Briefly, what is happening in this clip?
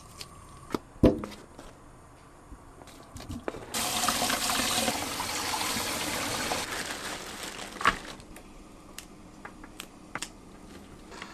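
Kitchen tap running into a stainless-steel sink in two stretches.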